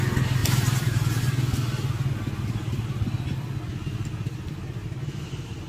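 A motor vehicle's engine running steadily with a low hum that gradually fades away, with a faint click a little under a second in.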